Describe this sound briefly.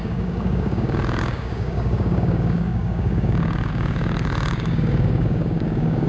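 Vehicle engine running steadily at crawling speed, with several brief scraping noises.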